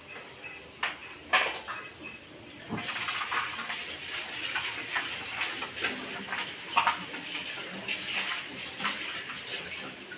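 Diced pork frying in a wok: a steady sizzle sets in about two and a half seconds in, with crackles and pops running through it. Before that come a couple of sharp knocks.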